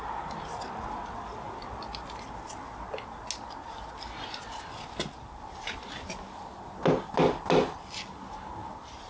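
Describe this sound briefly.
Sharp metallic clicks of a socket wrench working the oil filter housing bolts on a cast iron engine block.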